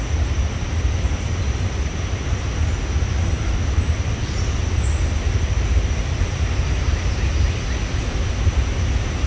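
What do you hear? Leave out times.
Forest ambience: a steady high-pitched insect trill over a constant low rumble, with a few faint, short high chirps scattered through.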